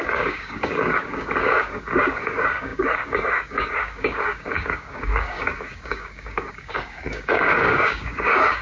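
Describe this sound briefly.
Crunching and chewing of a pressed white powder brick.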